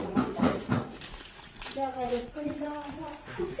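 People talking in a small room, including a higher-pitched voice in the second half, with a few light knocks early on.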